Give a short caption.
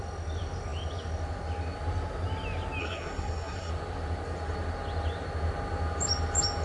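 Two GP35-3 diesel-electric locomotives running light and approaching slowly: a low engine rumble that grows steadily louder.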